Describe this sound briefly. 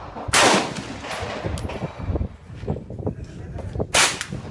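Gunshots from an HK MP5 .22LR rimfire rifle, fired one at a time at uneven intervals. Several of the shots are louder, with a longer echoing tail.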